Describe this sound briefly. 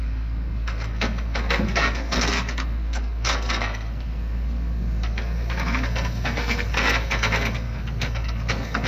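Log-loading grapple excavator at work: a diesel engine runs steadily underneath while heavy wooden logs knock and clatter against each other and the steel truck bed as the grapple grabs and sets them down.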